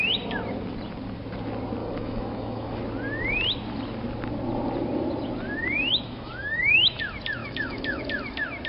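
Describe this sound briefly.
Songbird singing: a few loud, clear whistles that slur sharply upward, spaced irregularly.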